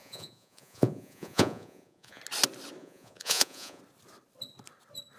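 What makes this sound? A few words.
staple gun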